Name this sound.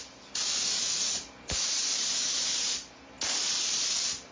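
spray gun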